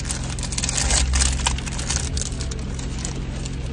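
Plastic snack wrapper crinkling and rustling as it is pulled open by hand, over a steady low hum inside a car and light rain patter on the windows.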